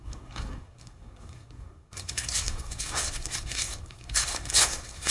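A trading-card pack's foil wrapper being torn open by hand. It starts about one and a half seconds in as a crinkling rustle, with several sharper rips near the end.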